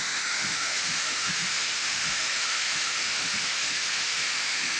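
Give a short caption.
Small waterfall falling into a pool: a steady, hissing rush of splashing water.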